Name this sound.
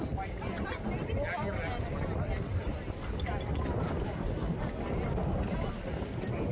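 boat engine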